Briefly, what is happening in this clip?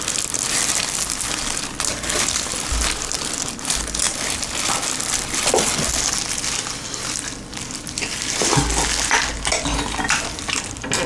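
Close-miked eating sounds: wet chewing and smacking of soy-marinated shrimp and rice, with the crinkle of disposable plastic gloves as the shrimp is handled. A few sharp clicks stand out.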